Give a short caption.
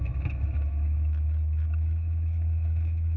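Side-by-side UTV engine running steadily under throttle while driving over a gravel riverbed, with a low drone that eases off briefly a few times as the throttle is lifted.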